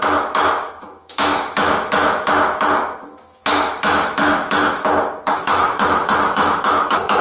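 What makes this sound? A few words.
carving mallet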